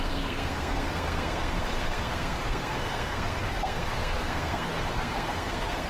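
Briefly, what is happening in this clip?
Creek water running steadily over a shallow riffle, an even rushing.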